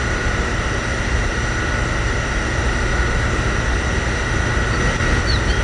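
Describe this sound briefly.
A small DC electric motor running the miniature water pump, a steady buzzing hum.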